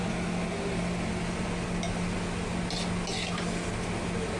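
A few metal clinks and scrapes of a spoon against a steel kadai and mixer-grinder jar as boiled masala is scooped across, about two seconds in and again around three seconds, over a steady low hum.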